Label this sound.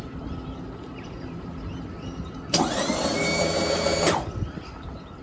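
electric motor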